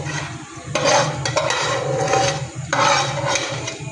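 Raw rice being scraped with a slotted spoon out of a colander into a pan of boiling water: scraping and splashing in bursts, about a second in and again around three seconds in.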